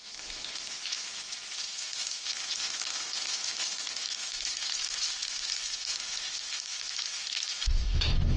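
Beef loin sizzling as it sears in a frying pan, a steady crackling hiss. Near the end a much louder low rumble sets in, with one sharp crack.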